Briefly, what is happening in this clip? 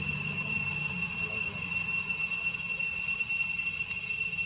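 Insects in the surrounding forest droning in a steady, unbroken high-pitched whine.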